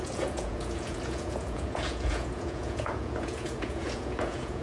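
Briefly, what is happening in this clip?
Guacamole being spooned from one plastic container into another: faint, wet plops and the spoon scraping and tapping against the plastic, a handful of times, over a low steady hum.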